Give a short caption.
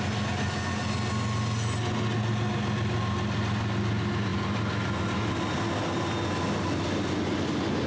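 Diesel freight train led by four CN locomotives (GE ES44DC, C40-8 and C44-9WL and an EMD SD40u) approaching and passing.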